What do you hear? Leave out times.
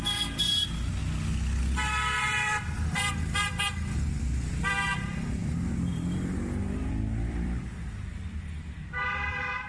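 Vintage cars pulling away one after another, their engines revving up and easing off, while car horns toot again and again.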